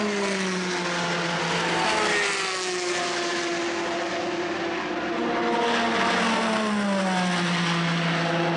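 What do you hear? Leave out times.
Peugeot 9X8 hypercar's twin-turbo V6 at racing speed on track, over several separate passes. The engine note steps from gear to gear and falls away in pitch as the car goes by.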